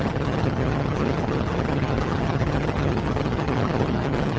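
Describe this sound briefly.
Zenith CH701 light aircraft's engine and propeller running steadily in cruise flight, with wind noise, as heard inside the cockpit.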